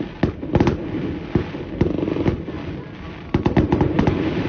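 Aerial firework shells bursting in a series of irregular sharp bangs, with a quick run of several bangs between about three and a half and four seconds in.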